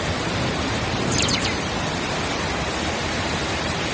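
Muddy floodwater rushing in a torrent across a road and pouring from drain outlets down a concrete retaining wall: a loud, steady rush of water.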